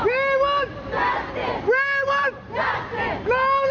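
Crowd of protesters chanting slogans in call and response. A single loud, high-pitched shouted call comes about every second and a half, and the crowd's voices answer together between the calls.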